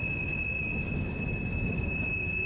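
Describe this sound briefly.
Cars of a long CN freight train (covered hoppers and tank cars) rolling past with a steady rumble.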